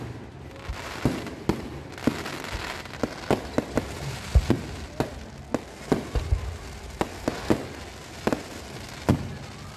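Aerial fireworks display: shells bursting in a run of sharp, irregular bangs, about two a second.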